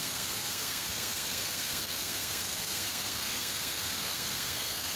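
Waterfall rushing down a steep rock face: a steady, hissing roar of falling water that cuts off suddenly near the end.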